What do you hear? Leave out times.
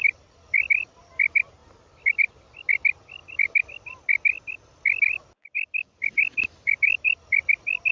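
Female quail calling.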